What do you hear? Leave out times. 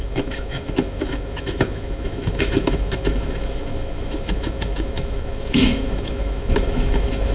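30-pin SIMM memory modules being pushed into their motherboard sockets: small plastic clicks and rattles.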